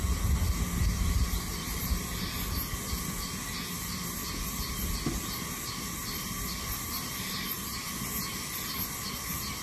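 Insects chirping in a steady, evenly pulsing rhythm, several pulses a second, over a faint background. A low rumble sits under it for about the first second and a half.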